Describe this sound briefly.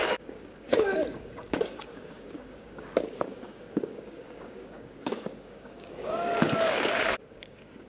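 Tennis rally: sharp racket strikes on the ball, some with a player's grunt.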